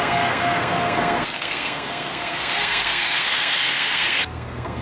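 Vehicle assembly plant noise. A steady hum with a repeating beeping tone changes about one and a half seconds in to a hiss that swells and then cuts off sharply, leaving a low steady hum.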